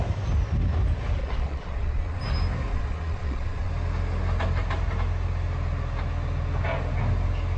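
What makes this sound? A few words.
garbage truck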